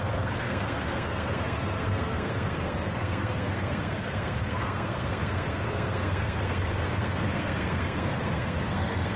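Several go-karts running laps around an indoor track, a steady mix of kart engine noise with a strong low hum inside the enclosed concrete hall.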